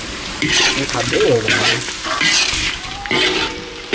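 Metal spatula scraping and stirring meat in a large steel wok while it sizzles, about five scrapes a little under a second apart.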